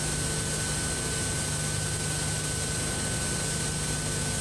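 Steady hiss with a low hum and a couple of thin, steady high tones: the background noise of an old video tape soundtrack. There is no other sound.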